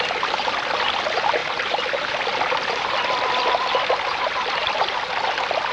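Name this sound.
stream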